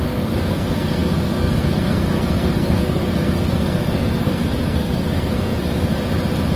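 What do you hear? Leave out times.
Iveco Crossway bus's engine running steadily with a low drone, heard from aboard the bus.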